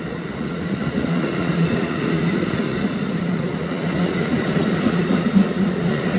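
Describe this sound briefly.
Amtrak Northeast Regional passenger train of Amfleet cars rolling past on the rails, its wheel and rail noise growing steadily louder.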